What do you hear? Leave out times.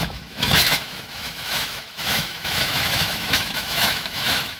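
Plastic and fabric bags rustling and crinkling as gloved hands rummage through them, with small knocks and clicks from the objects inside.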